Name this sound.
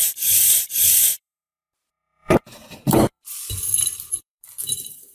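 brush and jar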